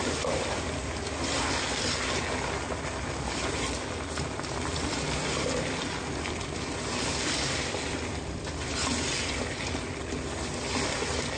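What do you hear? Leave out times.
Mutton pieces frying in hot oil in a deep non-stick pot, sizzling steadily as a spatula stirs and scrapes through them.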